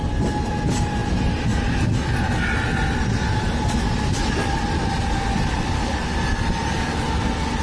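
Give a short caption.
Moving express train's wheels running over rail joints and points, with clacking and a rumbling roar.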